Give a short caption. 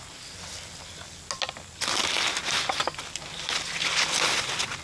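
Crackling and popping from a wood cooking fire under a steaming clay pot of soup.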